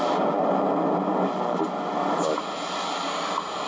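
Shortwave static and hiss from a Radio Shack 12-795 multiband receiver's speaker while it is tuned across the shortwave band near 10 MHz, broken by a few short clicks.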